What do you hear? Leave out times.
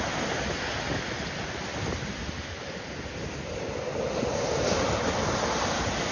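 Rough sea surf breaking on a pebble beach.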